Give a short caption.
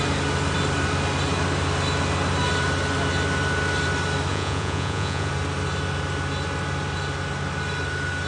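Kubota ER448 four-row, 48-horsepower combine harvester running steadily as it cuts rice, a deep engine drone with a steady high whine over it. The sound grows gradually fainter as the machine moves away.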